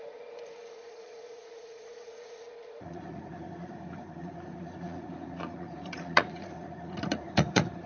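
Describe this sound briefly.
A small wooden wedge rubbed by hand on sandpaper, soft scraping strokes.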